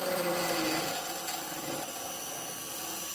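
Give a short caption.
Wood lathe running with a brass bar spinning in its chuck while a hand-held turning tool hollows the bar's end: a steady motor whine under the scraping of the tool on the brass.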